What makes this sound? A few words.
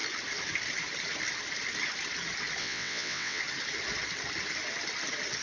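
stream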